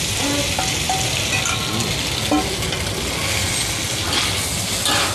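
Bột chiên frying in oil in a pan: a steady sizzle, with a few short knocks and scrapes of a spatula against the pan, the sharpest about two and a half seconds in.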